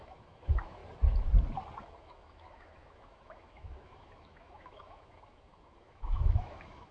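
Small stream flowing and trickling over rocks, as a faint steady rush. A few short low rumbles on the microphone come about half a second in and again near the end.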